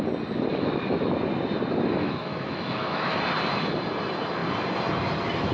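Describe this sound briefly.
Jet engines of a Kuwait Airways Boeing 777 on final approach as it passes low overhead.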